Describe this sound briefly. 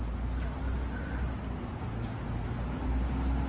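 City street ambience.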